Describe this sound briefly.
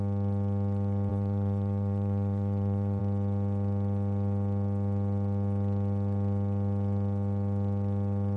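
Steady electrical hum, a low buzz with a stack of evenly spaced overtones and no other sound: the track carries no recorded sound from the film itself.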